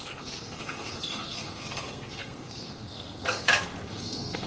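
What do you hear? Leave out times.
Sharp metallic clicks and clinks of a wrench working nuts and bolts on brackets fitted to an aluminium tube.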